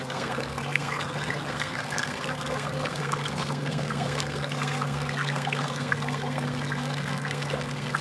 river drava, dvorjane - river flux, waves with foamy tops
Spodnji Duplek, Slovenia